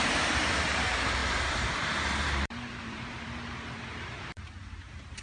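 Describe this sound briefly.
Road traffic noise on a mountain road: a steady rush of a passing car's tyres.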